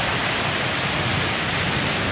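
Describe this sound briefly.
Heavy rain pouring steadily onto pavement during a severe storm, an even, unbroken hiss.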